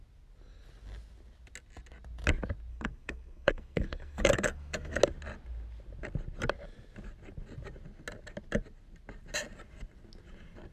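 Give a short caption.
A steel bicycle spoke and an umbrella rib scraping and clicking against each other as they are handled and fitted together, with the nylon canopy rustling under the hands.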